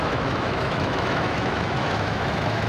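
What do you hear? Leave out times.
Heavy military vehicles on a wet asphalt street, giving a continuous loud rumble. A tracked tank drives away as the sound opens.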